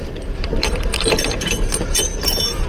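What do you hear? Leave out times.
Light metal clinking and jingling of a lineman's rigging hardware (chain, snap hooks and a rope block) as gloved hands work a handline.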